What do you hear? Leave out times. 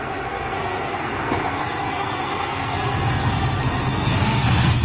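Semi tractor's diesel engine running as the bobtail pulls forward in drive, swelling and easing several times as it is throttled.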